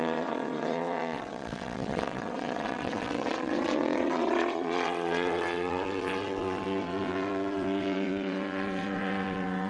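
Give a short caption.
Radio-controlled model airplane's motor and propeller running in flight, a steady pitched drone.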